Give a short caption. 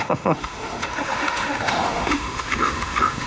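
Pig grunting and snuffling right at the microphone as it eats grain from a bowl.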